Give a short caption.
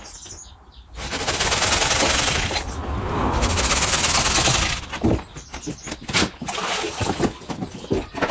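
Plaster being worked along a long molding mould.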